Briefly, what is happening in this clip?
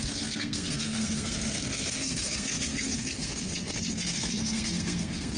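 Polystyrene foam block being scraped and carved by hand.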